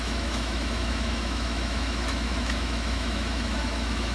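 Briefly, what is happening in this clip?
A steady low machine hum fills the room throughout.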